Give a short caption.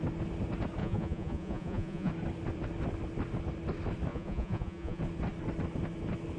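A jon boat's outboard motor running at a steady cruising speed, a constant low hum, under a dense, continuous clatter of the hull and water.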